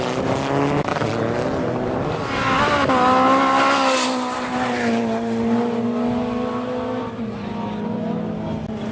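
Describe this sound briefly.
Racing car engines revving hard, the pitch climbing and dropping again and again as the cars accelerate out of corners and back off.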